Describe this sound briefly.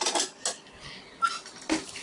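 Foil trading-card pack wrappers and cards being handled: intermittent crinkling and tearing.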